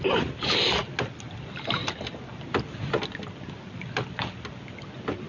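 Scattered knocks and clicks from fishing gear being handled aboard a small boat as the fisherman works his line by hand, with a short rushing noise about half a second in.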